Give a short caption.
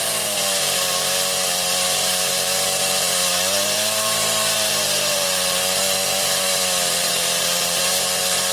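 Stihl MS381 two-stroke chainsaw with a 36-inch welded bar ripping a log lengthwise along the grain, running under load. Its engine note sags and recovers several times as the chain bites. The owner puts this down to cutting at too low revs, which let the chain grab.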